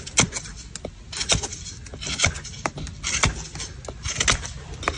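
Puukko bushcraft knife cutting into the end of a wooden stick to blunt it: short, crisp cuts about once a second, faint, with a few smaller clicks between them.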